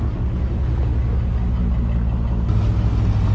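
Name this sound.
car engine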